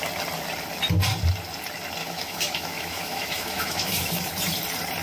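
Thick potato masala simmering in a pot: steady bubbling with a few short pops, and one dull thump about half a second in.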